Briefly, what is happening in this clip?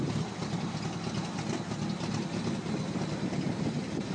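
1953 Dodge B-4B truck's flathead six-cylinder engine idling steadily.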